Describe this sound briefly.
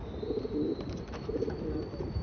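Domestic pigeons cooing, low throaty coos repeating on and off.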